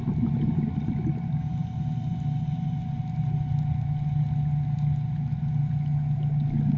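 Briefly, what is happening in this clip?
Steady low drone of a boat engine heard underwater through a GoPro's housing.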